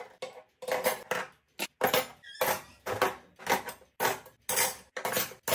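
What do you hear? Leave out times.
Stainless steel cutlery clinking and clattering as forks, spoons and knives are dropped piece by piece into a plastic drawer organiser tray, a quick irregular run of sharp clicks.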